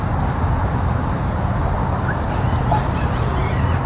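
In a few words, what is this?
animal calls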